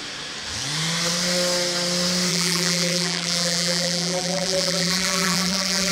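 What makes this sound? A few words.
motor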